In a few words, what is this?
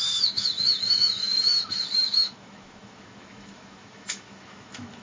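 candy whistle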